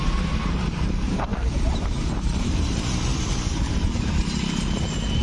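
Motorcycle engines running steadily at road speed, a continuous low rumble.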